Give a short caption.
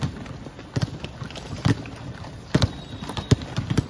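Several basketballs being dribbled at once on a hard stone-tiled court, their bounces overlapping in a quick, irregular patter, over the rolling of roller skate wheels.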